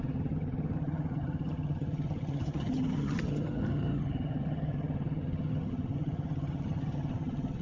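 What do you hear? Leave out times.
Dirt bike engine running under changing throttle, its pitch rising and falling again and again.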